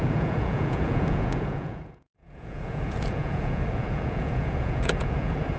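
Steady engine and road rumble of a moving car heard from inside its cabin. It fades out to silence about two seconds in and fades back up a second later.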